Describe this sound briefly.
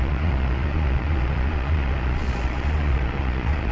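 Steady low rumble and running noise of a vehicle in motion, with a few faint ticks.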